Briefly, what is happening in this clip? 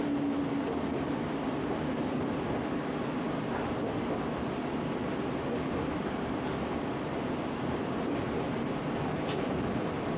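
Inside the cabin of a Meitetsu 6000 series train in motion.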